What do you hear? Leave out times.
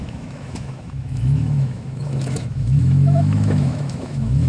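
Ford Explorer Sport Trac's engine revving up and falling back again and again as the truck crawls over rocks, with a few sharp knocks along the way.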